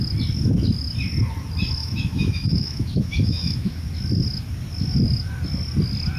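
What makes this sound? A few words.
insect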